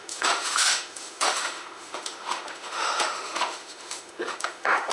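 Videotape being pulled out of a VHS cassette by hand in repeated tugs: a run of short, irregular bursts of noise from the tape and the cassette's plastic shell, the loudest near the end.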